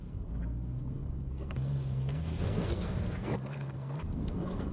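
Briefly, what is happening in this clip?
A four-wheel-drive Isuzu pickup's engine revving up and down as it crawls up a steep, loose rocky track, with stones crunching and scrabbling under the tyres.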